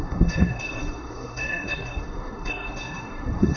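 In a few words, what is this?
crossing bell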